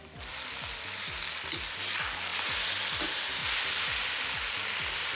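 Tomatoes going into hot oil with frying onions, sizzling hard: the hiss rises suddenly about half a second in and then holds steady.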